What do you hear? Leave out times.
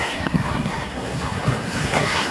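Losi LMT radio-controlled monster trucks racing on dirt: their electric motors whine, rising and falling in pitch as they throttle, over the noise of tyres churning dirt. There are a few sharp knocks as the trucks land off jumps.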